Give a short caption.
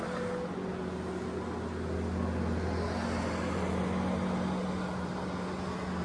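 Case SV340 skid steer's diesel engine running with a steady low hum, working as its grapple bucket spreads corn stalk bedding.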